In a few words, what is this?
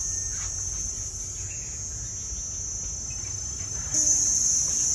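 insects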